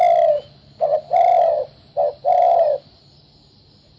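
Spotted dove cooing loudly: three phrases, each a short note followed by a longer one, in about three seconds, then it falls silent.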